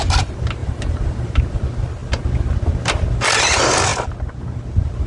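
Cordless drill with a socket bit running in a short burst of under a second about three seconds in, backing out an engine cover bolt, with scattered clicks and knocks of the tool against the mower before it.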